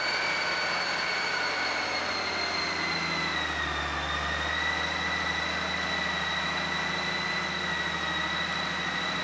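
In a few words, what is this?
motorcycle engine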